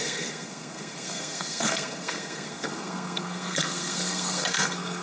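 Scattered clicks and light knocks of the old lantern torch's plastic casing and parts being handled during disassembly, the loudest a sharp double click near the end. A faint steady hum comes in about halfway through.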